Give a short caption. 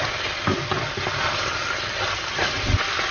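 Fusilli in minced-meat tomato sauce sizzling in a nonstick frying pan, with scattered knocks and scrapes of utensils against the pan as it is stirred.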